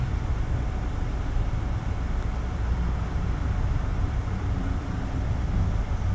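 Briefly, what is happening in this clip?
Steady low running noise inside a cable-hauled Cabletren people-mover car as it travels along its elevated guideway.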